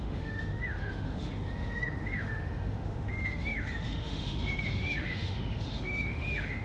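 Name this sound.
hawk-cuckoo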